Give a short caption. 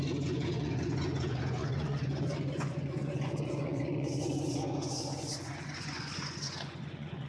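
2001 GMC 3500 pickup engine idling through a loud exhaust: a steady, evenly pulsing low exhaust note.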